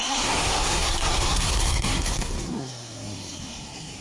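Electric rotary cutoff tool spinning up with a rising whine and grinding lightly into the inside of a piece of metal conduit to score traction lines, then switched off about two and a half seconds in and winding down.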